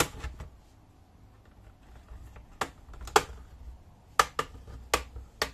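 Plastic retaining clips of an ASUS X553 laptop's top case snapping loose one after another as the case is pried apart from the bottom case: a series of sharp clicks, one at the start, then more, coming quickly in the second half.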